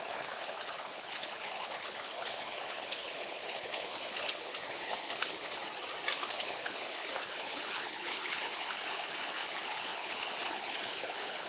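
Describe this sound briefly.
Heavy downpour of rain and hail: a dense, steady hiss of rain with many small sharp clicks of hailstones striking roofs, paving and glass.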